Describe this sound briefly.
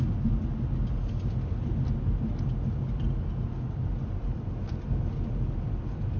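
Steady road and engine rumble heard from inside a moving vehicle's cabin while it drives along.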